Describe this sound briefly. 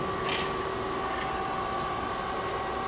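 1973 Warner & Swasey #5 ram-type turret lathe running with a steady hum of several tones, broken by scattered sharp clicks and clunks as its ram turret and levers are worked.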